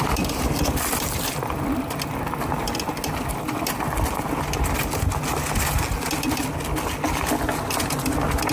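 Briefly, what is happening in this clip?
Fat-tyre electric bikes riding over a rough dirt track: a steady low rumble of tyres on dirt with frequent clicks, knocks and rattles from the bumps.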